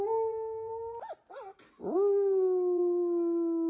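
Siberian husky howling, one long steady note that steps up in pitch, then two short rising-and-falling notes about a second in. About two seconds in, a man starts a long, steady imitation howl that slowly sinks in pitch, to teach a puppy to howl.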